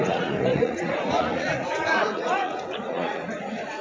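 Several men's voices talking at once in the background, indistinct chatter with no clear words.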